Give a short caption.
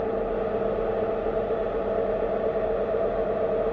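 Steady, muffled underwater ambient noise picked up by a submerged camera.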